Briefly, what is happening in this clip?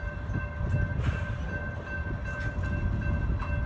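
Covered hopper cars of a freight train rolling past at a grade crossing.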